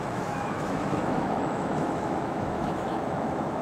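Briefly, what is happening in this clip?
Steady road noise of a car heard inside the cabin: tyres and engine running at an even level.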